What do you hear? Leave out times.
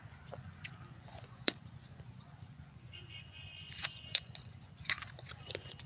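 A person biting into and chewing a green guava close to the microphone: irregular sharp crunches.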